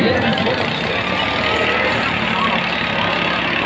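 Crowd of spectators chattering, with a steady low hum underneath; a man's loud voice trails off just after the start.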